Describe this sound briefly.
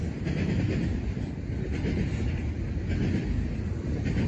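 Double-stack container well cars of a freight train rolling past: steel wheels on rail making a steady rumble.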